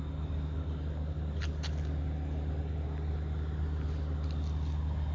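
Vehicle engine idling with a steady low hum, with a couple of light clicks a little over a second in.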